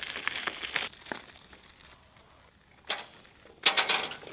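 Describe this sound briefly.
A loaded wheelbarrow rolling and rattling over gravel, with footsteps crunching.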